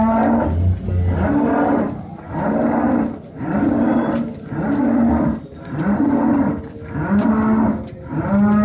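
A cow mooing over and over in short calls, about one a second, nine in all. A brief knock right at the start.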